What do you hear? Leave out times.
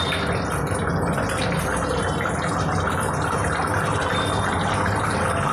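Spinach gravy bubbling on the boil in a nonstick kadai, with a spoon stirring it and gravy dripping back off the spoon into the pan.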